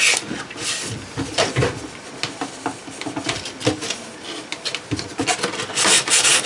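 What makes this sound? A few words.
sandpaper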